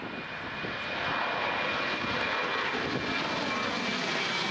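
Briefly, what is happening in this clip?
Boeing 737-800's CFM56 turbofan engines at climb power as the jet passes overhead after takeoff.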